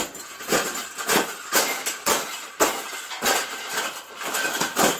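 A round wire birdcage being stomped flat underfoot: a quick run of metal crunches and rattles, about two or three stomps a second.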